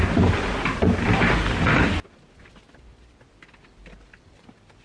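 A few soft knocks and rustles of hands handling things. The sound cuts out abruptly about two seconds in, leaving near silence with faint scattered ticks.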